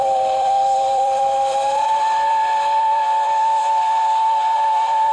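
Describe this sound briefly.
Steam whistle of the Class 8620 steam locomotive No. 8630 blowing one long chord of several tones.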